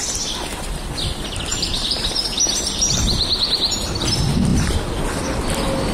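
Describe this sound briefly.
Small birds chirping in repeated short bursts throughout.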